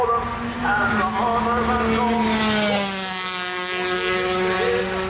125cc motorcycle race ... part two ... Starkeys ... Donington Park ... the race and associated noise ... Sony ECM 959 one point stereo mic to Sony Minidisk ...